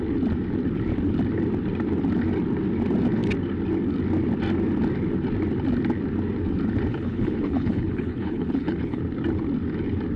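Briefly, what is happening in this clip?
Steady low noise of a bicycle riding along a snow-covered road, picked up by an action camera on the front fork: wind on the microphone mixed with tyre noise on snow.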